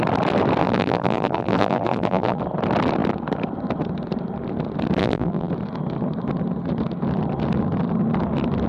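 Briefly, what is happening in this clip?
Steady wind rush and buffeting on a bike-mounted Garmin VIRB action camera's microphone, with road-bike tyre noise on asphalt, during a fast descent.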